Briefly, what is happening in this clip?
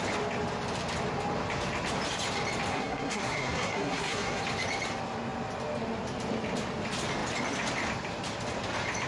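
Cabin noise of a moving Volvo 7000 low-floor city bus: a steady rumble of engine and road noise with knocks and rattles from the body and fittings, and a whine that slides up and down in pitch as the bus changes speed.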